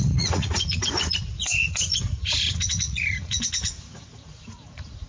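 Short, high chirping calls in quick runs over a low rumble and some clicks, stopping about three and a half seconds in.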